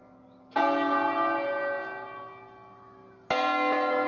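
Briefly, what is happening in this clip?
Church bells from an eight-bell ring in C, cast by Luigi Cavadini in 1925, rung by hand in a solemn peal.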